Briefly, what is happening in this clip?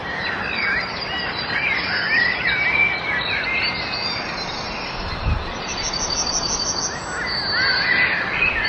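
Several songbirds chirping and singing over a steady outdoor hiss of wind through grass.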